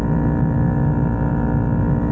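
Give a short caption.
Kawasaki Ninja 250R's parallel-twin engine running under way.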